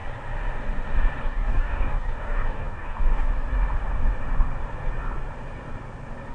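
Wind buffeting the microphone in uneven gusts, over a steady outdoor hiss.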